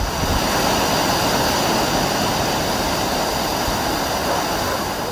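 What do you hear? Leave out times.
Surf on a sandy beach.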